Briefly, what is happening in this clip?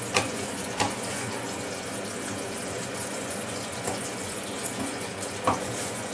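A spatula scraping and tapping on a frying pan as a whole cauliflower is turned in simmering masala gravy: scattered sharp clicks, about ten in all, over the gravy's steady hiss.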